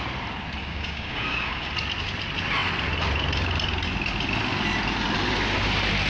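Motorcycle-and-sidecar tricycle's engine running as it drives past close by, a steady low hum that grows louder from about two seconds in and stays loud.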